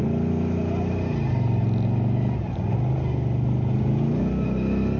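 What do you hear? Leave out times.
Can-Am Outlander ATV engine running under throttle while riding, the revs rising and falling several times as the rider speeds up and eases off.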